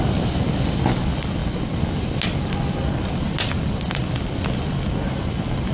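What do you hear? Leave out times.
Wood fire burning in a fireplace: a low steady hiss and rumble of the flames.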